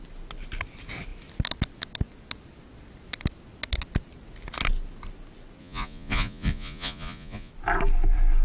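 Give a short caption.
Brush rustling and twigs cracking under a hunter's footsteps in dry scrub.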